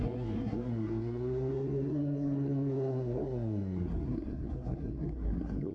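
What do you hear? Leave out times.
Kawasaki ZX-6R's inline-four engine running at steady cruising revs.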